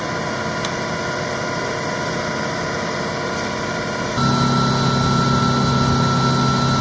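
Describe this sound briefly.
Steady flight-line machine noise of turbine and engine units around HH-60 Pave Hawk helicopters, a constant hum with several high whining tones.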